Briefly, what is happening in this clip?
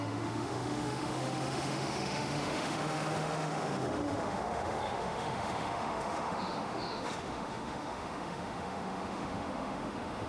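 Road traffic.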